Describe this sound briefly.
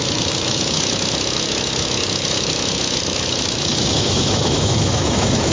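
Minibike's small engine running steadily while riding along, its pulsing exhaust mixed with wind noise. The engine note shifts a few times as the throttle changes.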